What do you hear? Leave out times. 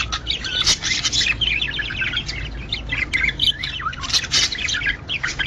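Budgerigars chattering and warbling without a break: a dense stream of rapid chirps, clicks and squawks from several birds at once.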